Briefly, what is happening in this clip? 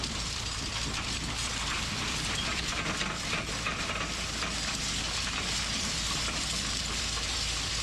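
Steel chain harrow links rattling and clattering continuously as they drag over tilled soil, heard close up, with the John Deere 4020 tractor's engine running steadily underneath.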